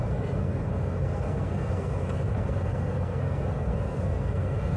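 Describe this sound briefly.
Hyundai crawler excavator's diesel engine running steadily while the boom and bucket dig into the earth slope. There are a few faint knocks.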